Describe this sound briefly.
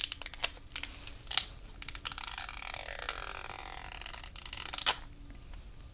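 Clear plastic wax strip from a Sally Hansen wax strip kit being handled with a few sharp crinkling clicks.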